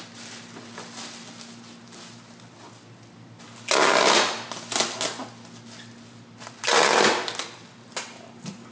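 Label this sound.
packing tape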